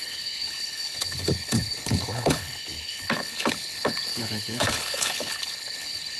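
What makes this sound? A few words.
boat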